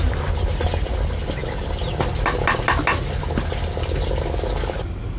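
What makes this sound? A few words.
knocking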